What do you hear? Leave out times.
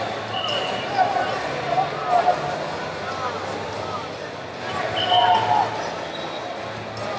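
Wrestling-arena ambience: a steady babble of distant voices and shouts, with scattered short, high squeaks of wrestling shoes on the mat.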